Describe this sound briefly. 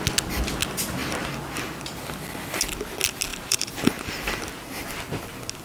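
Kitchenware clinking and knocking: scattered sharp clicks of dishes and utensils being handled.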